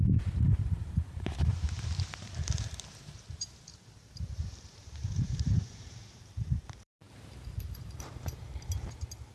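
Irregular low, muffled bumps and rumbles of a handheld camera microphone being moved about close to the ground, with a faint hiss, and the sound briefly cutting out about six and a half seconds in.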